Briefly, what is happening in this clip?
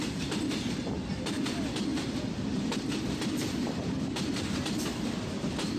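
Long freight train of covered box wagons rolling past close by: a steady loud rumble of steel wheels on rail, with frequent sharp clicks throughout.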